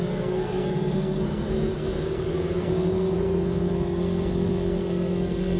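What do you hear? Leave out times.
Side-by-side UTV's engine running under way, its note holding steady.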